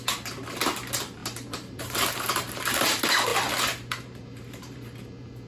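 Plastic wrapper of an Oreo cookie package being torn open and crinkled: a run of sharp crackles and rustling, loudest in the middle, that stops about three and a half seconds in.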